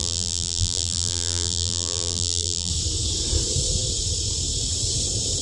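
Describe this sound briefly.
Steady, high-pitched chorus of insects, an unbroken hiss with no pauses.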